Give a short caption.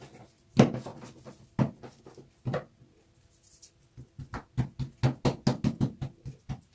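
Kitchen handling sounds: irregular knocks and clicks of utensils and cookware being set down and worked.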